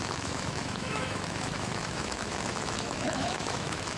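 Steady rain falling on floodwater: an even hiss made of countless small drop ticks, with no let-up.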